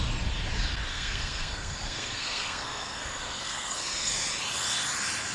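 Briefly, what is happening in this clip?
The turbine jet engines of a Skymaster A-10 Warthog scale model jet whine as it comes in on a low approach.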